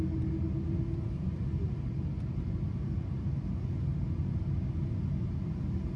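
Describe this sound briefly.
Boeing 787 cabin noise on final approach with flaps extended: the engines and the airflow over the airframe make a loud, steady low rumble heard from a window seat.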